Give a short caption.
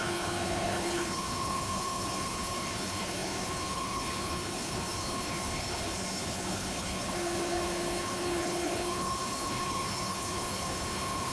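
Robot-held high-speed router spindle cutting plastic: a steady whine made of several tones, whose pitch dips and wavers as the bit loads in the cut.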